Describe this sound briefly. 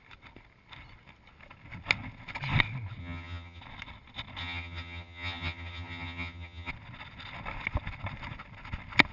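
Mountain bike ridden fast down a rough dirt trail: tyres on dirt with many sharp rattles and knocks from the bike over the bumps.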